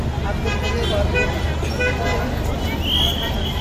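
Busy street ambience: crowd chatter over a steady traffic rumble, with a high steady tone starting about two and a half seconds in.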